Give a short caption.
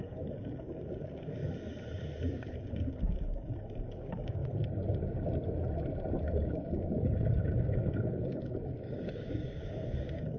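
Scuba diver breathing through a regulator, heard underwater: a constant muffled water rush.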